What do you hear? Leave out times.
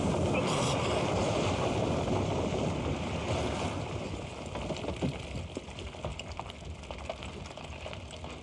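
Steady rushing noise after an explosion at the gate.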